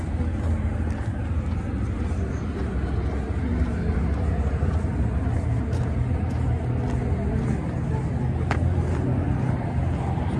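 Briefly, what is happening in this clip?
Steady rumble of road traffic from a nearby highway.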